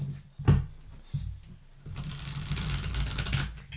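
A tarot deck being handled and shuffled on a wooden tabletop. The deck knocks on the table twice in the first second and a half, then there is about a second and a half of rapid riffling card noise as the two halves are shuffled together.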